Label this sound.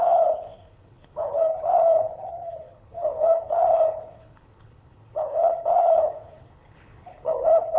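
dove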